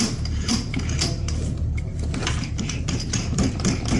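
Half-inch chuck of a DeWalt joist driller being turned by hand to open and close its jaws: a run of uneven light clicks and rattles, coming closer together in the second half.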